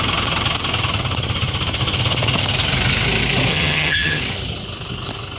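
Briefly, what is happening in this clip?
Farm tractor's diesel engine running at high revs with a loud hiss over it.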